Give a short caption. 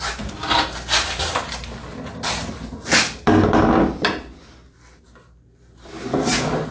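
A plywood crosscut sled being handled and set onto a table saw.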